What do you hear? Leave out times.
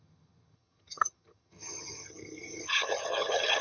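Bench grinder's wire wheel brushing a small metal motorcycle part clean.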